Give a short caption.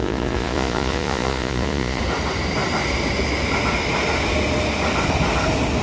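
Electric commuter train running along the platform as it accelerates: its motors whine in several tones that slide apart in pitch over a rumble of wheels on rail, growing louder.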